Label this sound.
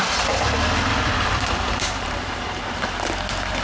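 SUV engine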